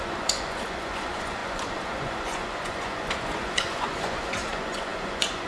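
A person chewing spicy fried chicken wings: about nine faint, irregular mouth clicks and crunches over quiet room noise.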